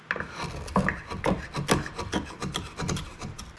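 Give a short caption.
Wood chisel paring and scraping the walls of a mortise in a hard maple leg, pushed by hand: an irregular run of short wooden scrapes and clicks.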